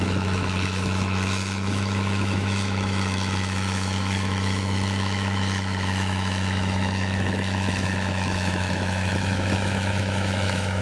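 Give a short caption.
Case IH 1455 XL tractor's six-cylinder diesel running steady and loud through a straight stainless-steel exhaust, pulling hard with a subsoiler buried about 60 cm deep.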